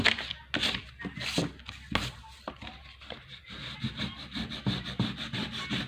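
A hand rubbing dry colour into paper with repeated quick strokes, smudging and blending it, the paper scuffing against the desk mat beneath.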